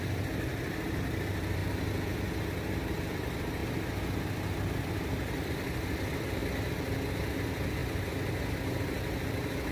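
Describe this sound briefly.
Heavy diesel engine idling steadily, an even low running sound that does not change.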